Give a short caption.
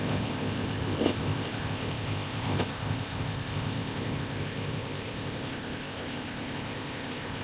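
Excavator's diesel engine idling steadily.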